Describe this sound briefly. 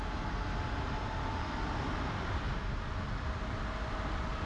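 A car driving, with steady road and engine rumble.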